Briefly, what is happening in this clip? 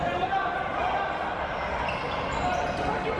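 Rubber dodgeballs being thrown and bouncing off a hardwood gym floor and walls, amid a constant din of many players' overlapping shouts and calls, echoing in a large hall.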